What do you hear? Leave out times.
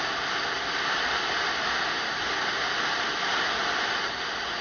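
Wind rushing over the microphone of a camera on a moving motorcycle, with the engine's note faintly rising in pitch underneath as the bike gathers speed.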